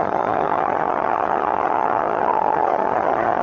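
Football stadium crowd, a steady din of many voices that swells slightly, with a brief higher pitched call or whistle a little before the end.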